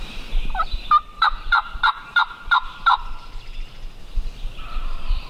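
Wild turkey calling: a short rising note, then a run of six evenly spaced yelps, about three a second.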